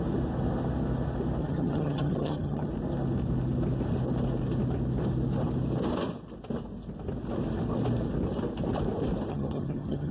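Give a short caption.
Truck engine running, heard from inside the cabin while driving a rough dirt trail, its pitch rising and falling with the throttle, with rattles and knocks from the body over bumps.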